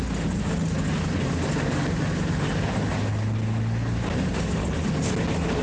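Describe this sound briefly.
Diesel engine of a Mercedes-Benz bus with an Ayco Zafiro body, running steadily. Its low note rises and falls slightly a few times.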